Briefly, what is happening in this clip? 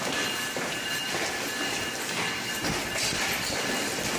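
Footsteps of a crowd of commuters walking through a concrete pedestrian tunnel at a train station, with voices talking in the background and a faint steady high hum. Now and then there is a sharp knock.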